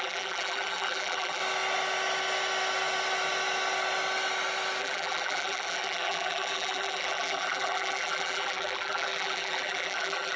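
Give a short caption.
Handheld heat gun switched on and running steadily: an even rush of blown hot air with a constant hum. It is being played over freshly poured resin to blend the pigments together.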